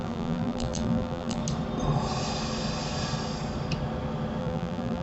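A few scattered soft clicks of a computer mouse and keyboard, over a faint steady electrical hum, with a brief soft hiss about halfway through.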